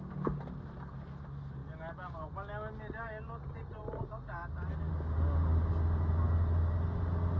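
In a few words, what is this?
van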